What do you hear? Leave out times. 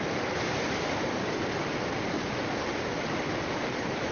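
Turbulent river water rushing and churning steadily in white water, a continuous even noise.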